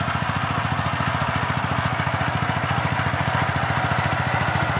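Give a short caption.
Single-cylinder diesel engine of a two-wheel Sifang power tiller, running steadily under load while tilling.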